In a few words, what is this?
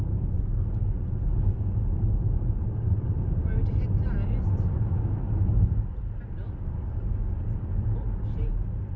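car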